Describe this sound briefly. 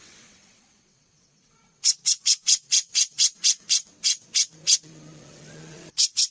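Grey-cheeked bulbul (cucak jenggot) calling.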